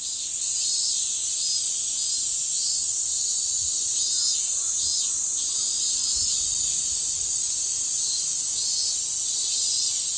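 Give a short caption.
Insects singing.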